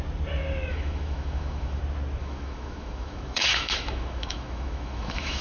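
A single shot from a Stoeger XM1 S4 Suppressor, a suppressed 4.5 mm PCP air rifle, about three and a half seconds in: a sharp crack followed a moment later by a second, shorter click.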